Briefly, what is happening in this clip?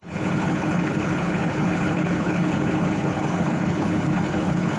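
Belt-driven centrifugal induced-draft fan and its electric motor running at speed: a steady hum over a rush of air drawn through the inlet.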